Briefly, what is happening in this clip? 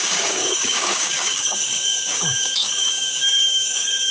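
Insects calling in steady high-pitched tones.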